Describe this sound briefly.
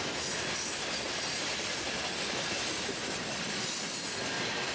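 A long, slow-moving CN freight train's cars rolling past close by: steady rumble of steel wheels on rail.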